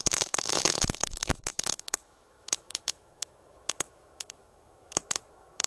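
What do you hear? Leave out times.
A small ground firework: a hissing fuse.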